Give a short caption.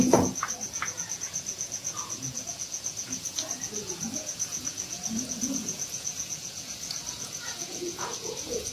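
A cricket chirping in a steady, fast pulsing high trill, over pan-frying sounds of balls bubbling in hot oil.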